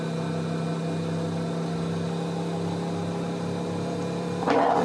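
A steady electrical appliance hum. About four seconds in there is one short clatter.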